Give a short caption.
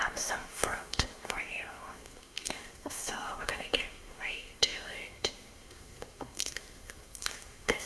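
Soft whispering close to the microphone, broken by many sharp wet mouth clicks.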